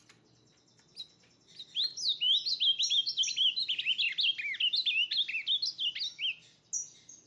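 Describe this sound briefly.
Male ultramarine grosbeak (azulão) singing: fast, high warbled phrases in several bouts.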